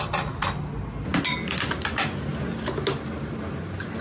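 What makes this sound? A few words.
dishes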